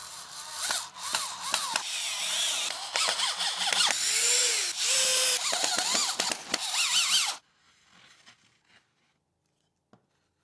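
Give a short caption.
Electric drill driving screws into plywood, its motor whine rising and falling as the trigger is squeezed and released, in three long stretches separated by two short silences.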